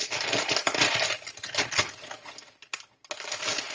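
Foil potato chip bag crinkling as it is handled and opened: dense crackling for about two and a half seconds, then a few lighter rustles near the end.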